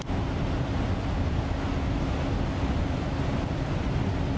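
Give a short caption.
Steady, loud rush of sea surf breaking and washing up a sandy beach, with a faint steady low hum underneath.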